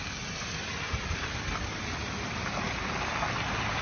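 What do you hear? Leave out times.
A car driving past through rainwater running across the road, its tyres hissing and splashing.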